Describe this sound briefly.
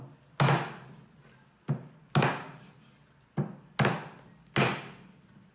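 Meat cleaver chopping raw chicken on a round wooden chopping board.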